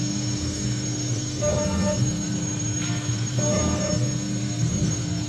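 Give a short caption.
CNC engraving router at work on a brass plate: the spindle runs with a steady high whine while a pointed engraving bit cuts the metal, under a mechanical hum with lower tones that switch on and off several times as the machine's axes move.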